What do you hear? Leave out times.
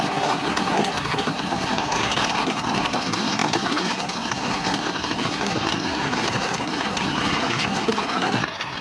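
Pole-and-line fishing boat's engine running under a loud, steady hiss of splashing spray water, with scattered wooden knocks as hooked fish are flipped onto the deck.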